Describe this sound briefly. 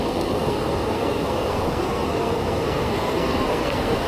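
Steady rush of flowing river water, an even noise that holds level without strokes or changes.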